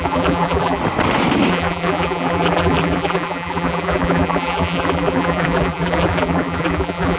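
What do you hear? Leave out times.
Passenger express train running at speed, heard from an open coach doorway: a steady rumble and rush of wheels on rails mixed with wind on the microphone.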